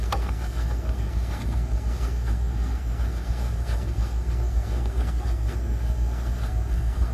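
Steady low rumble with faint, scattered light clicks and taps of hand work as rubber bump stops are unscrewed from a car's trunk lid.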